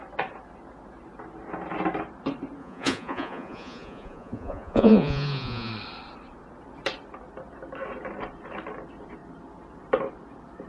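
Arabian Mau kittens play-fighting on a wooden tabletop: scattered knocks and scuffles of paws and bodies on the wood. About halfway through there is a louder short sound that falls in pitch.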